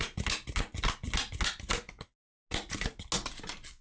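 A deck of oracle cards shuffled by hand: a run of crisp clicks about four a second, a short pause a little over two seconds in, then a few more clicks and a softer rustle of cards.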